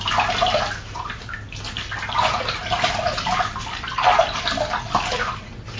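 Water splashing in a sink in uneven surges as a face is rinsed by hand between razor passes of a wet shave.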